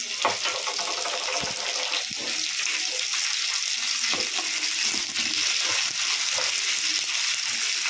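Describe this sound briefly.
Hot oil sizzling in a nonstick frying pan as garlic, green chillies, leaves and sliced onions are stir-fried with a spatula.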